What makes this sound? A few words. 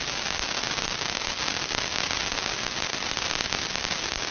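static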